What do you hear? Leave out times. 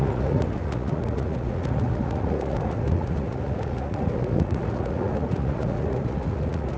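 Steady low rumble of the tugboats' diesel engines running while they hold against the ship, with wind on the microphone.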